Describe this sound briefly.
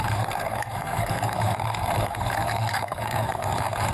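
Steady rumble and rattle of a mountain bike being ridden over a dirt trail: tyres on loose, sandy ground, a constant clatter of small knocks, and wind on the microphone.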